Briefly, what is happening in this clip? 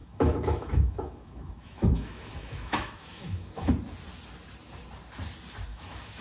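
Irregular knocks and scrapes of long plastic-handled cleaning tools, a thin cleaning stick and a telescopic duster, being worked under a sofa and set down on a rug.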